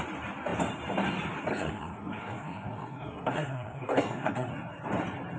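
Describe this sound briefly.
Pakistan Railways passenger coaches rolling past a station platform.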